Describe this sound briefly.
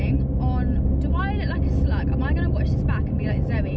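Steady low rumble of a car's engine and tyres heard from inside the moving car's cabin, under a woman talking.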